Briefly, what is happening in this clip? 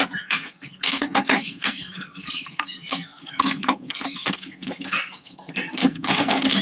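Plastic cabinet of a Dell LED monitor being prised apart by hand: a long run of irregular clicks, snaps and scrapes as the bezel's clips let go and the plastic shell is handled.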